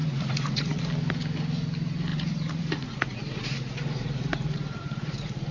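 Chewing of corn on the cob: irregular sharp clicks and smacks, about two a second, over a steady low hum.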